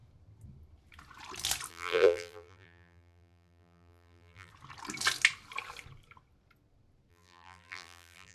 A series of lightly splashing water in my face. Starts with a small amount of water cupped in my hand and then applying it on my face over a sink. This was a single long clip with me refilling my hands but I chopped all that out leaving only the splashes for the most part